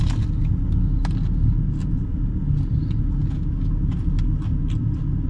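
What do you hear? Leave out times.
Steady low rumble of a pickup truck's engine idling, heard from inside the cab.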